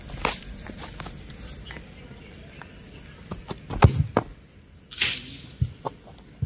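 A ball kicked hard on a grass field: one sharp, loud thump of boot on ball about four seconds in, just after a few quick run-up steps. Softer knocks and a brief rustle follow.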